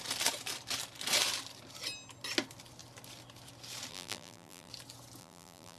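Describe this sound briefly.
Plastic bag crinkling and rustling as a bunch of large green onions is unwrapped.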